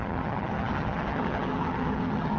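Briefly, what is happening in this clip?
City street traffic.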